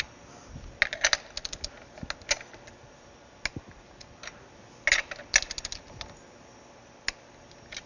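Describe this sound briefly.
Small metal clinks and taps of washers, nuts and a wrench on the bolted flange of a pump pulsation dampener's metal housing as the nuts are fitted, coming in scattered clusters of sharp clicks.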